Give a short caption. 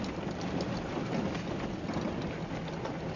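Inside a Jeep crawling along a rough gravel mountain trail: a steady engine hum under the uneven rumble and crunch of tyres over rocks, swelling and easing as the ground changes.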